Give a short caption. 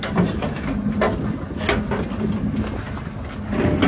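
A boat engine idling with a steady hum.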